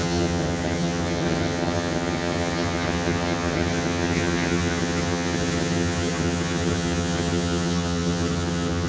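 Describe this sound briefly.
Ocean surf washing onto the beach as a steady low rumble, with wind on the microphone.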